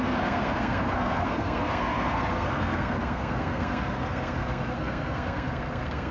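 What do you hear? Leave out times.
Road traffic: cars passing one after another, the noise swelling and fading with each pass over a steady background hum.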